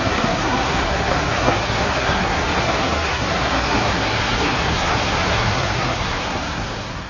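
Ocean surf breaking on a beach: a steady rush of waves that fades out near the end.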